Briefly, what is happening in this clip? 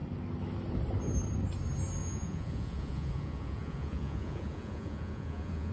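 A transit bus's engine running close by, a steady low drone.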